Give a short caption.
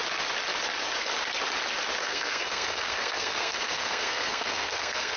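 Steady heavy wintry precipitation falling on a hedge and pavement: an even hiss with occasional sharper ticks.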